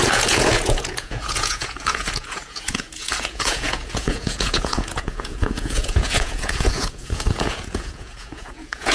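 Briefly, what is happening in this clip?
Hands unpacking a plastic surprise egg and its wrapped contents: irregular clicks and knocks of hard plastic, and crinkling and tearing of plastic wrappers.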